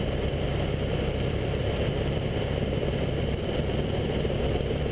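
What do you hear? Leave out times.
Helicopter engine and rotor noise heard from inside the cabin: a loud, steady running sound with a low hum.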